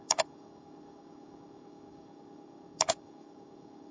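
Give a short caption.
Seven computer mouse clicks at irregular intervals, each a sharp press-and-release double click, over a faint steady hum.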